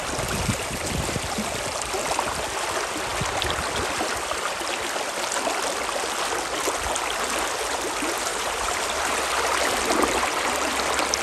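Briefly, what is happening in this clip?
The Spree river rushing: a steady, even water noise.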